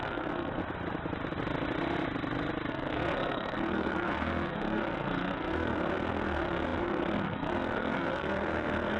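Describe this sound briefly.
Off-road dirt bike engine running loud and close, its revs rising and falling as the bike rides a rough trail.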